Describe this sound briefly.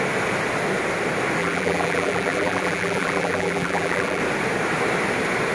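Heavy rain pouring down onto the road, puddles and grass: a loud, steady hiss.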